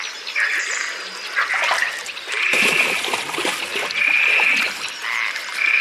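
Frogs croaking: a series of short, rasping calls repeating roughly once a second, with faint water splashing beneath.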